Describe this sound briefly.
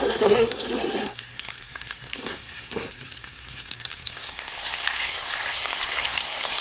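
Pork kupaty sausages sizzling and crackling in hot oil in a frying pan on a brick stove.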